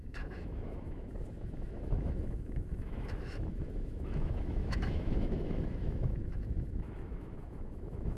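Airflow buffeting an action camera's microphone during a paraglider flight: a low, gusting rumble of wind noise that swells and eases.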